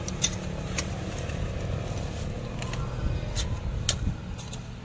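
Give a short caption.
A hoe chopping and scraping dry, stony garden soil.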